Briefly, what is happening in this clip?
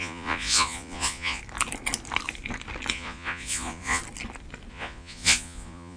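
Close-miked chewing of chewy Korean rice cake (tteok), a dense run of quick wet mouth clicks and smacks, with bites taken from a crumb-coated piece.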